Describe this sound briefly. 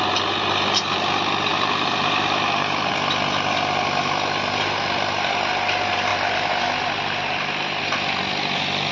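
Tractor diesel engine running steadily at constant speed while pulling a 9x9 disc harrow through ploughed soil, its note holding without dropping under the load.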